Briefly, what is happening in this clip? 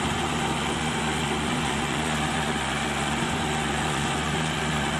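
Shibaura compact tractor's engine running steadily at an even pitch while it drives a rear rotary levee-builder through wet paddy soil.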